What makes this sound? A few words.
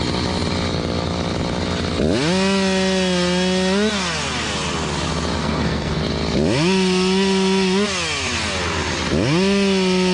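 chainsaw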